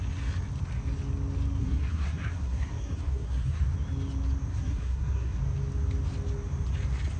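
Gloved hands working in loose potting soil around a transplant, giving soft, irregular rustles and scrapes over a steady low rumble.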